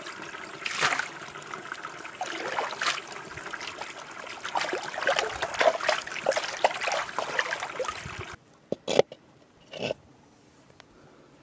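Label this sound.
pouring water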